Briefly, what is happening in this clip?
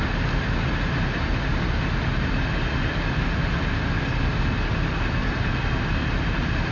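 Fire apparatus engine running steadily: a constant low drone with an even hiss over it.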